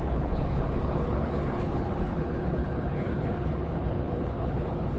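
A large engine running steadily, a low even hum with no change in pitch or level.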